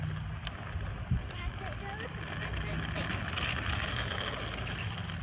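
Hard plastic wheels of a child's big-wheel trike rolling and scraping over asphalt, a steady gritty noise that grows louder about halfway through as the trike circles closer, with one brief knock about a second in.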